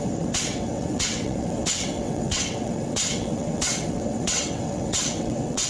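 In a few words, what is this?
hammer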